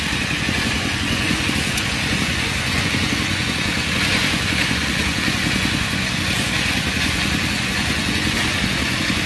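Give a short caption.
An engine running steadily nearby, a low even hum that does not change.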